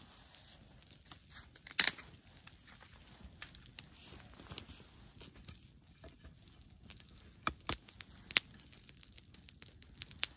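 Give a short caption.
Wood campfire of dry sticks crackling, with irregular sharp snaps and pops.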